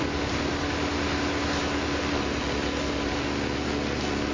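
Small fishing boat under way across a lake: its motor runs steadily with a constant hum, under a continuous rush of wind and water.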